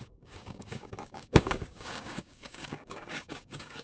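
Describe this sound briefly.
Cardboard box being handled and opened by hand: scattered clicks, scrapes and rustling of the cardboard flaps.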